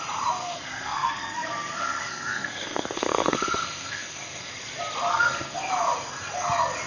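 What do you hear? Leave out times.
Rhythmic chorus of animal calls.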